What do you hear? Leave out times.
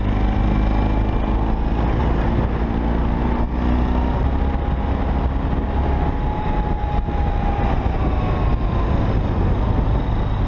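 BMW R80 G/S air-cooled flat-twin (boxer) engine running on the move, heard from the rider's seat, its note rising and falling several times as the rider accelerates and changes gear.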